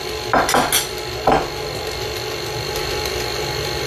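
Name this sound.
dishes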